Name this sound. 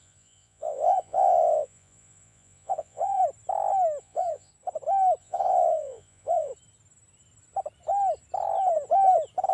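spotted dove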